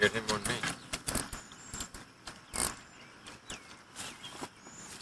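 Fishing reel being handled and cranked: scattered faint clicks and ratcheting from the reel's mechanism, after a short rush of noise right at the start.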